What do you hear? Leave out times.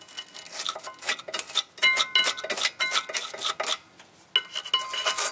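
Hand wire brush scrubbing loose, scaly rust off the rear brake caliper mounting bracket of a 2003 Nissan Altima, in rapid scratching strokes with the metal ringing faintly.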